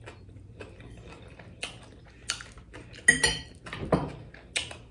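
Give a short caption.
Close-miked eating sounds: small clicks from chewing and handling food.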